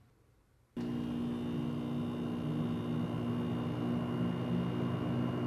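Rheem hybrid heat pump water heater starting up in heat pump mode about half a second in: its compressor and fan come on suddenly and run steadily with a low hum and a faint high whine.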